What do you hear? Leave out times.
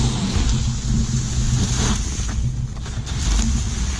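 Dry dead vines and brush being raked across a gritty flat roof, coming as rough scraping and rustling in repeated strokes, over a steady low engine-like hum.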